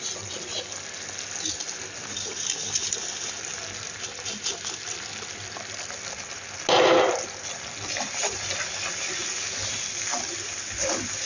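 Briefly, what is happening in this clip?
Hot sugar syrup sizzling and bubbling faintly in an aluminium kadai as a besan mixture is poured in and stirred with a wooden spatula.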